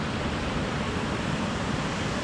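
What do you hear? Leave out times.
River water rushing through the sluice beneath a wooden watermill, a steady hiss that steps up slightly in level a few times.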